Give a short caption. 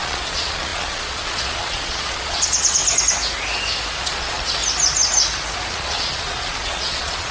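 Songbirds calling over a steady rush of running water.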